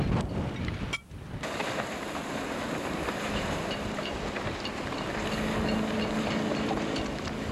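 Storm wind buffeting the camcorder microphone, a steady rumbling noise with choppy harbour water beneath it. The sound drops out briefly about a second in, and a faint steady hum comes in past halfway.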